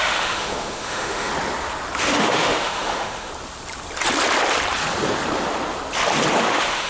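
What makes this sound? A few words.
water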